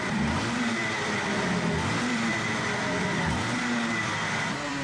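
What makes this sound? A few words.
kart engine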